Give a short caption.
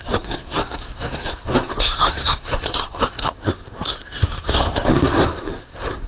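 Close-miked crunching and chewing of frozen foam ice, with many irregular crackling crunches as it is bitten and ground between the teeth.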